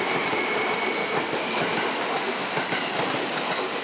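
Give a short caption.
Electric commuter train pulling away, its motors whining in several rising tones as it gathers speed, with wheels clattering and screeching over the rails and points.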